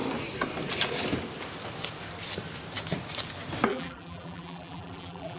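Footsteps, clicks and knocks of a person boarding a passenger train coach and sitting down, the last sharp knock about three and a half seconds in. After that comes a steady low hum inside the standing coach.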